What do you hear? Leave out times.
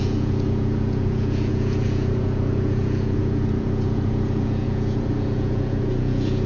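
A car engine idling steadily: a low, even hum whose pitch wavers slightly now and then.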